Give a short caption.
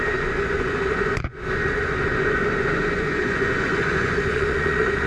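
Helicopter hovering just above the ground, its engine and rotor running steadily, heard close up at the open cabin door.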